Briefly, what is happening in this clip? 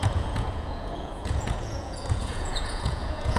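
A basketball bouncing on a hardwood gym floor.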